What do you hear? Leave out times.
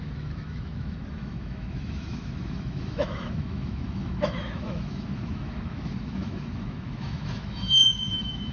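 Freight train cars rolling past a grade crossing, heard from inside a car.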